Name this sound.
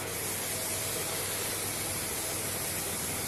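spray paint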